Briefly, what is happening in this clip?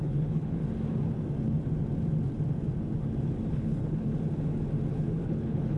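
Steady engine and road noise of a vehicle driving along at constant speed, heard from inside the cabin, with a low hum that holds even throughout.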